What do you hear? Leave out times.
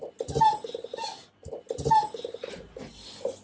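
Hungry beagles whining for food: a series of short, high whines, several falling in pitch.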